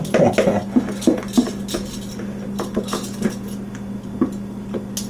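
Irregular light clicks and scrapes of a utensil against a mixing bowl and glass baking dish as thick cheesecake batter is scraped and poured out, over a steady low hum.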